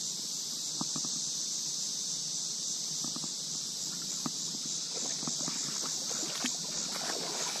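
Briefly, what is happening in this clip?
A steady, high insect drone runs throughout.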